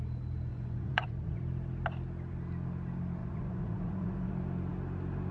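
Spoon clinking twice against a small metal cooking pot, about a second apart, over a steady low hum.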